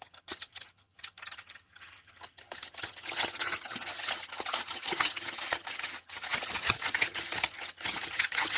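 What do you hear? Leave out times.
Clear plastic packaging bag crinkling and crackling as hands handle it and work it open.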